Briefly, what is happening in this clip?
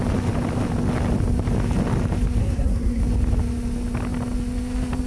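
Xugong multirotor's electric motors and propellers humming steadily, heard from its onboard camera, with the pitch shifting a little as the motors change speed.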